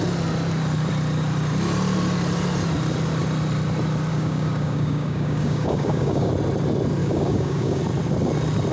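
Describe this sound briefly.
Honda ATV's single-cylinder four-stroke engine running steadily under way.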